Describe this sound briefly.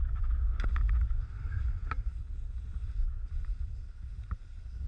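Wind rumbling on a pole-mounted action camera's microphone while skiing downhill, with the hiss of skis sliding over snow.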